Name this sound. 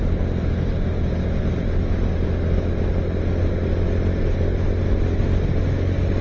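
motorcycle engine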